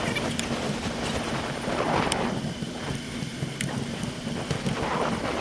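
Wind rushing over a bicycle handlebar-mounted action camera's microphone while riding, with road noise and scattered sharp clicks and rattles from the bike and mount.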